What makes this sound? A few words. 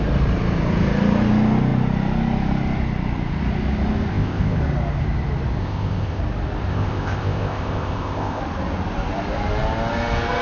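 motorcycle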